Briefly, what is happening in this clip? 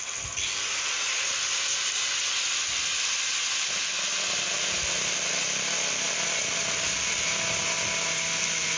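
Electric angle grinder with a cutting disc running steadily at full speed, cutting through the plastic wall of a paint bucket.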